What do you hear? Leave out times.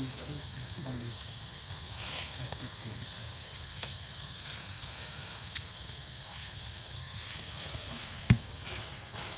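Insect chorus: a loud, steady, high-pitched drone, with a few faint clicks and rustles.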